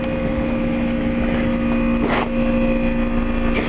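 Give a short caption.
2011 Trane XL20i heat pump outdoor unit with dual reciprocating compressors running in heat mode, a steady compressor hum.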